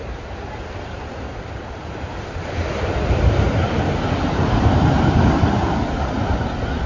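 Small ocean waves washing onto a sandy beach, mixed with wind rumbling on the microphone. The noise swells louder from about two and a half seconds in and eases off again near the end.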